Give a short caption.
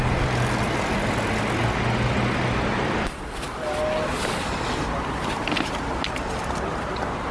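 City road-traffic noise with a vehicle engine hum.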